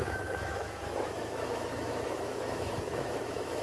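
Steady wind rush over the microphone of a moving motor scooter, with the scooter's engine running under it.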